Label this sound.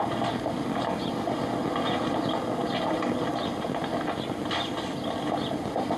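footsteps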